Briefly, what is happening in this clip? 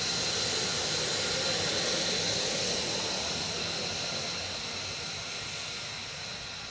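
F-35B Lightning II's Pratt & Whitney F135 turbofan running at taxi power as the jet rolls past.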